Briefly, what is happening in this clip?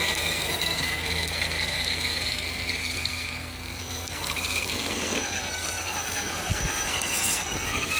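Electric motor and gear drivetrain of a radio-controlled Axial Wraith crawler whining as it drives through snow.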